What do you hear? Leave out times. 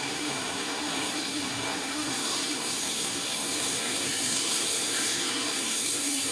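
CNC lathe running with a steady motor whine while the turning tool cuts a small metal handle knob.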